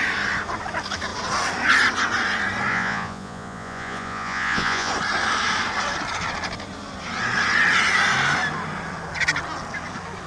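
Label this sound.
vulture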